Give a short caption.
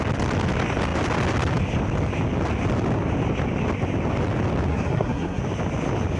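Wind rushing over the microphone and the running rumble of a moving train, heard from an open carriage window.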